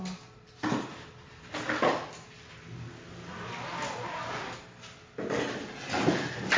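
Handling noise: knocks, clatter and rustling as objects are picked up and moved. There are sharp knocks about one and two seconds in, and a louder run of knocks and scraping in the last second and a half.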